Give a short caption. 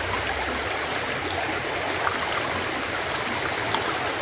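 Shallow rocky stream running steadily, with small splashes and faint clicks here and there as hands work among the stones under the water.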